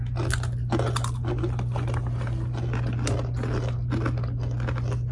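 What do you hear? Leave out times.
Crunchy Takis rolled tortilla chips being chewed with the mouth close to the microphone.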